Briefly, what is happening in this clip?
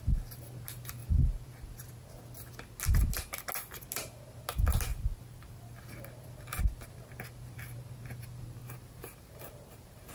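A small plastic stick scraping and picking pressed eyeshadow powder out of the pans of a plastic palette, in irregular short scrapes and clicks.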